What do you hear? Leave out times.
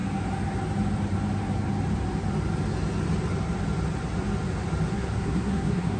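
A large engine running steadily at an even speed, with a steady whine over its low drone.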